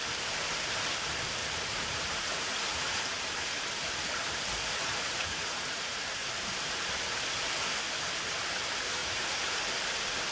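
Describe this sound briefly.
Heavy rain pouring down in a summer downpour, a steady dense hiss.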